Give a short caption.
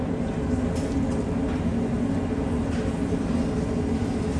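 Steady mechanical hum, even in level.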